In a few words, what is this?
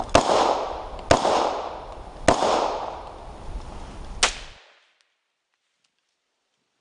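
rifle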